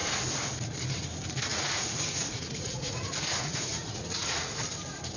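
A pressed block of fine, gritty sand crumbled and crushed between the hands, giving repeated crunches with the hiss of grains pouring down onto loose sand.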